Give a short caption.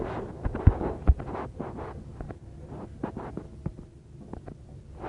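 Irregular rustling of craft materials being handled.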